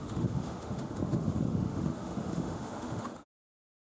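Rumble of a train running away past the level crossing, its wheels ticking faintly, mixed with wind on the microphone. The sound cuts off suddenly about three and a half seconds in.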